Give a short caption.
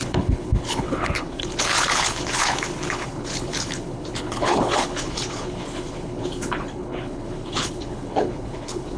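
Baseball cards and their packaging being handled: several bursts of crinkling and rustling.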